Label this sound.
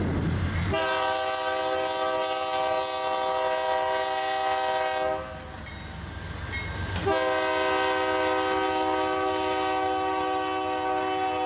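train horn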